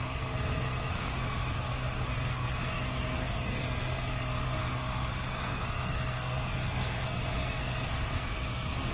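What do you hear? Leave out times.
Motorcycle engine running at a steady, unchanging pitch, with no revving.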